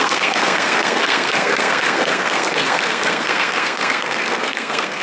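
Audience applauding, a steady patter of many hands clapping that begins to thin out near the end.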